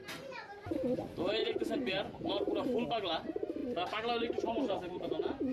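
Domestic pigeons cooing, a warbling run of coos that starts about a second in and carries on.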